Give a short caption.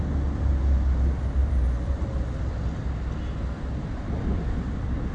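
City road traffic at a junction: a steady low rumble.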